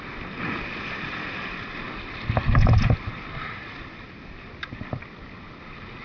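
Steady wind on the microphone and choppy water along the shore. About three seconds in comes a brief, loud knock with a rush of noise, and a couple of faint clicks follow a couple of seconds later as the spinning reel is handled.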